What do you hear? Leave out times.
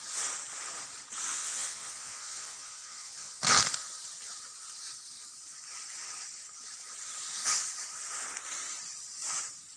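Dry cogon grass rustling and crackling as it is cut and handled by hand, with a handful of sharp snapping cracks.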